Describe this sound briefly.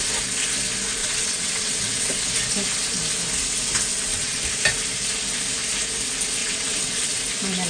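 Cubes of squash frying in a nonstick frying pan, a steady sizzle, stirred with a plastic slotted spatula.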